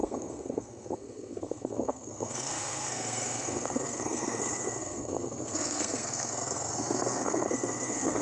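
Suzuki GN125's single-cylinder four-stroke engine running steadily while the motorcycle is ridden. Wind noise on the microphone comes in about two and a half seconds in.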